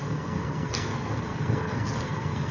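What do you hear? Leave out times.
Scissors snipping carefully at the plastic wrapping on a leather boot: a few faint clicks.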